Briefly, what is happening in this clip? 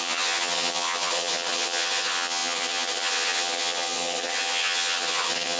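Electric pressure washer motor running with a steady whine over the hiss of the water jet, its pitch slowly sinking.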